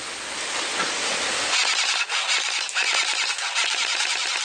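Automatic gunfire from a toy gel-ball blaster being fired at targets. A steady hiss comes first, and then from about two seconds in a rapid run of shots, about ten a second, that stops just before the end.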